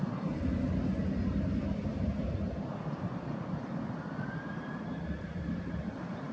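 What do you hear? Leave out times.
Road vehicles driving over a railway level crossing: steady engine hum and tyre noise.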